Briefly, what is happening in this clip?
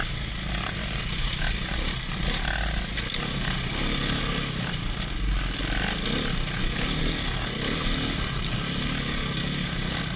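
Dirt bike engine running on a forest single-track, its pitch rising and falling as the throttle is worked, over wind and rattle noise on the mounted camera.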